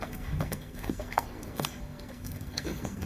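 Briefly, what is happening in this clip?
A large mastiff-type dog eating vegetables and tomato from a plate: irregular wet chewing, smacking and licking sounds with occasional crunches, over a steady low hum.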